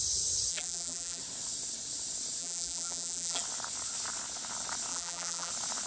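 Spaghetti sauce boiling hard in a metal camp pot on a small wood-burning stove, bubbling and popping. There is a metal clink from the lid about three and a half seconds in, after which the bubbling comes through clearly over a steady high hiss.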